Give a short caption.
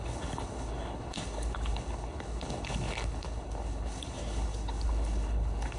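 A large husky chewing and crunching on a chunk of raw meat: irregular sharp crunches and bites, one after another.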